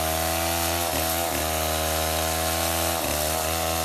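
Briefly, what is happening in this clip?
STIHL 070 two-stroke chainsaw running steadily under load as it rips lengthwise through a coconut palm log, its engine pitch wavering slightly as the chain bites.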